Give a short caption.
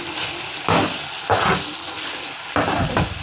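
Ground meat frying with a steady sizzle in a frying pan.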